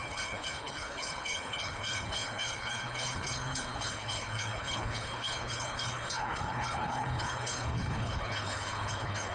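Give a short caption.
Diesel freight locomotive approaching, its engine a low steady hum.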